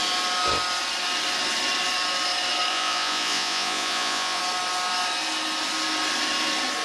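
iRobot Roomba Pet Series robot vacuum running across a wooden floor: a steady whine from its vacuum motor and brushes, with several steady tones. A single low thump about half a second in.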